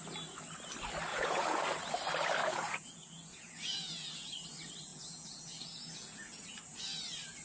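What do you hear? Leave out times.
Summer streamside ambience.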